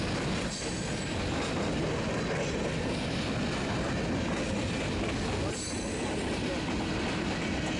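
Freight cars, tank cars and covered hoppers, rolling past close by: a steady loud rumble and rattle of steel wheels on the rails, with the clickety-clack of wheels over rail joints.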